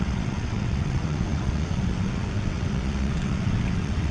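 Steady low rumble with a constant hiss over it, unchanging in level.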